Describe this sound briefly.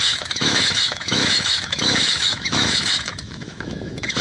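Two-stroke brushcutter engine being cranked on full choke with repeated rapid pulls of the recoil starter, each pull a short burst, with no primer bulb fitted so it takes many pulls.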